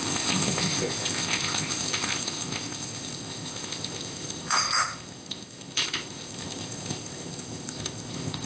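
Thin coconut milk and yogurt mixture poured from a bowl into a simmering fish curry, a steady liquid pour and bubbling. About five seconds in a sharp clack as the empty bowl is set down, a second knock a moment later, then a wooden spatula stirring the curry in the pan.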